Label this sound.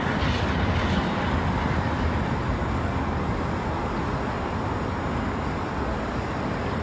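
diesel locomotive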